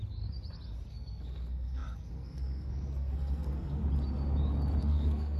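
Small birds chirping in the background over a low rumble on the microphone, which grows louder in the second half.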